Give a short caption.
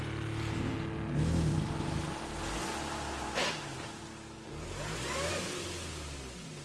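Suzuki Grand Vitara's engine revving up and falling back again and again while the SUV sits stuck in a muddy puddle, trying to pull free.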